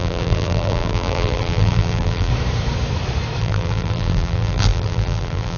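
Steady low rumble of running vehicle engines, with one sharp click about four and a half seconds in.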